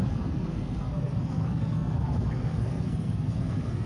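A steady low rumble of background noise with faint voices in it.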